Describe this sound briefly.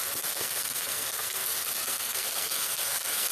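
Chopped vegetables sizzling as they fry in a pan, a steady hiss with a few soft scrapes of a wooden spatula stirring them.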